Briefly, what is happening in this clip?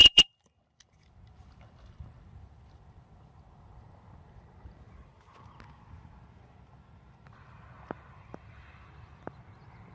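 Three quick, loud, high-pitched blasts on a retriever-training whistle, the recall signal to a dog swimming in the pond. After it there is only faint low background noise with a few small clicks.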